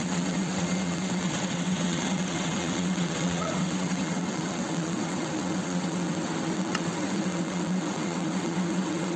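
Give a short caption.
Steady machinery hum in a ship's engine room, a constant low drone with no rise or fall.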